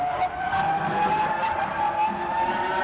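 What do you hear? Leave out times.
High-pitched racing-car engine note, climbing slowly and steadily in pitch as it grows louder.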